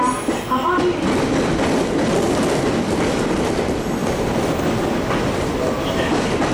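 Three-car JR Kyushu electric train running along the track, heard from inside the front car behind the cab: steady running noise of wheels on rail.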